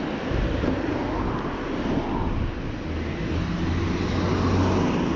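Wind rushing over the microphone of a camera moving along a street, with a steady, uneven low rumble of travel and road noise.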